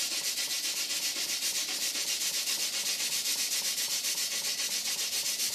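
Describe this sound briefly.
Model horizontal mill steam engine running at speed, a fast, even rhythmic hiss of exhaust steam that sits high in pitch with almost no low end.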